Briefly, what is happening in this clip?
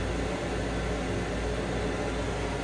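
Steady hum and rumble inside the restroom of a Long Island Rail Road M7 electric railcar: the car's ventilation and running noise.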